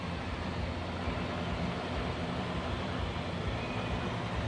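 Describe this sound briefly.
Mercedes-Benz CL600's twin-turbo V12 idling steadily while the Active Body Control hydraulic pump works through the rodeo test cycles. The pump noise is very minimal, a sign that most of the air has been bled out of the system.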